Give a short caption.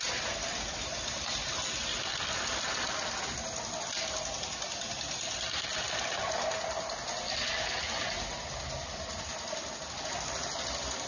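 LEGO 12-volt model trains running on their track: a steady mechanical rattle and whir of motors, gears and wheels, with a few sharp clicks.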